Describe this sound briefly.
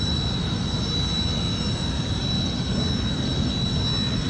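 Kawasaki T-4 jet trainer's twin turbofans.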